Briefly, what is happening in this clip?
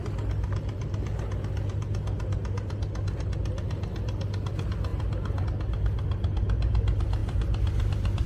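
Boat engine running steadily with a rapid, even knock over a low rumble.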